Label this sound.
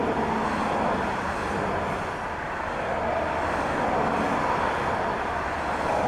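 vehicle engine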